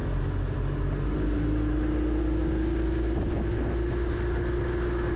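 Small fishing boat's engine running under way, a steady low drone that gets stronger and slightly higher in pitch about a second in as the boat speeds up.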